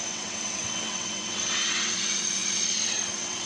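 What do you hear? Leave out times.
Vacuum cleaner running steadily with a high whine, its hose nozzle being drawn over a cat's fur. A few times the sound grows louder and the whine briefly rises in pitch.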